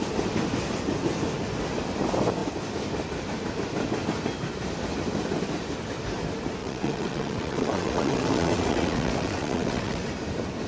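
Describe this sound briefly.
Freight train of boxcars and centerbeam flatcars rolling past close by, its steel wheels clattering over the rail joints in a steady clickety-clack.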